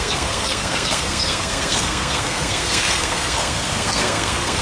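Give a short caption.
Light rain falling steadily, with many short bird chirps scattered over it.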